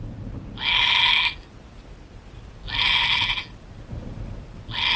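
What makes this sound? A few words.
goat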